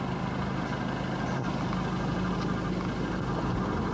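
Volkswagen Golf TDI diesel engine idling steadily, heard through the open driver's door, with one light click about one and a half seconds in.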